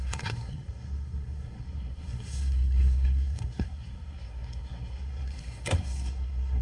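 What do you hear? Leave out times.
Handling noise from a handheld camera being moved about.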